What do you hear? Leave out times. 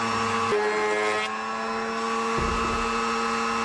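Router in a Bosch router table running with a steady whine while hardwood trim is fed along the fence past the bit.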